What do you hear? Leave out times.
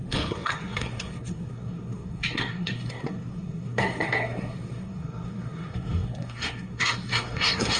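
Hand tools working on a brake caliper: scattered metallic clicks and clinks.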